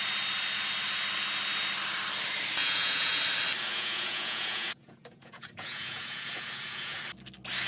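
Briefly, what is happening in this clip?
Dyson Airwrap styler with the round brush attachment blowing hot air through hair: a steady rushing hiss over a low motor hum. A few faint spritzes from a pump spray bottle come first.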